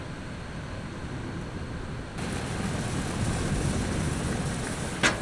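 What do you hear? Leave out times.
Low, steady rumble of wind on the microphone.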